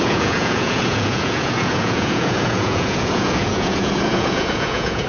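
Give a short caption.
A train passing close by.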